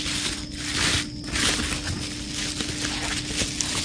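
Bubble wrap and plastic packaging crinkling and rustling in irregular swells as wrapped parts are handled.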